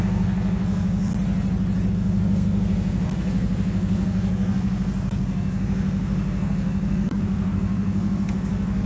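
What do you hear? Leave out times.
Motorboat engine running steadily at speed, a low drone with a steady hiss over it.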